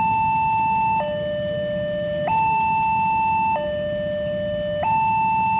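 Railway level-crossing warning alarm from the loudspeakers on the signal mast, alternating a higher and a lower tone, each held about a second and a quarter: the signal that a train is approaching and the road is closed. A low rumble of idling traffic runs beneath it.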